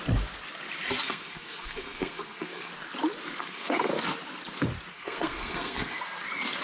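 Scattered knocks, thumps and rustling as a fishing net is handled and fish are worked free of it at the bow of a small boat. The sharpest knock comes about four seconds in, and a steady high insect drone runs underneath.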